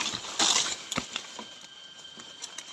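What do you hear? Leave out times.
Rustling and crackling of leaves and brush.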